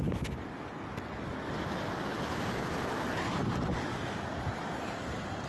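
Low surf washing up the beach, the rush swelling to a peak a few seconds in and then easing, with wind buffeting the microphone.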